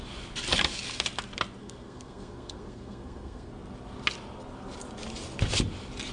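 Handling noise from a small-engine carburetor on a paper-covered workbench: a few scattered knocks and clicks as it is set down, picked up and turned over, the loudest a low thump about five seconds in as it is laid down. A low steady hum runs underneath.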